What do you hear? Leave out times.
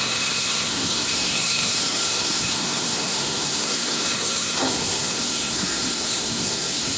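Industrial heavy-component parts-washing machine running, a steady loud rushing hiss of its wash spray and pump.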